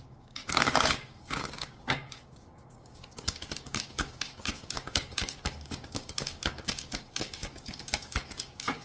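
Tarot cards being handled and shuffled: a quick papery swish about half a second in, then a rapid run of light card clicks and slaps, several a second.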